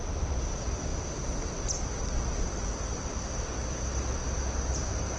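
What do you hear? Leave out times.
Insects droning steadily in one high, unchanging pitch, over a low rumble.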